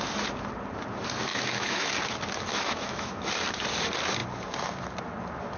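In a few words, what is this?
carpet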